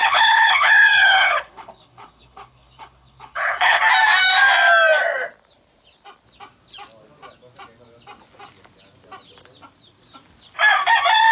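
Roosters crowing: three long crows of about two seconds each, the last starting near the end, with soft clucking between them.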